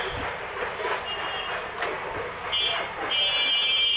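A high, steady buzzing tone comes in faintly about a second in, then more strongly for the last second or so. A few faint clicks come from handling small parts.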